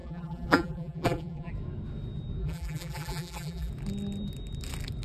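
Two sharp knocks about half a second in, then plastic-wrapped packs crinkling and rustling as they are handled from about halfway through.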